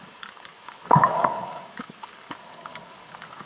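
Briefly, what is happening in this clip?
Underwater sound heard through a diving camera: a faint, steady crackle of many small clicks.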